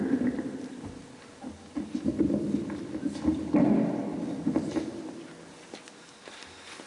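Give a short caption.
Handling noise from a live stage microphone being moved and adjusted on its stand, heard through the hall's PA.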